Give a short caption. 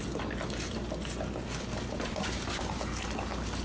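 A dog biting and chewing watermelon flesh out of a hollowed half rind: a quick, irregular run of small crunching bites.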